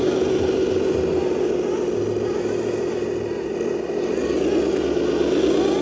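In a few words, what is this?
RC truck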